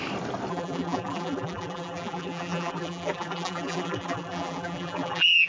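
Gentle water lapping with light wind, then a short, loud whistle blast about five seconds in.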